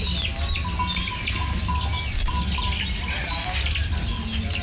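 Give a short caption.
Small birds chirping in quick, high-pitched short calls, many overlapping, with no pause.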